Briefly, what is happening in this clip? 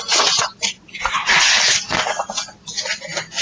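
Pages of a picture book rustling and flapping as it is handled, opened and turned.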